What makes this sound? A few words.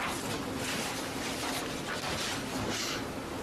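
handling noise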